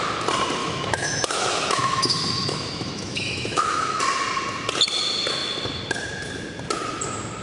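Pickleball paddles striking plastic balls and balls bouncing on a hardwood gym floor, a steady stream of sharp hollow pocks, about two a second, from several courts at once, each with a short ring and a hall echo.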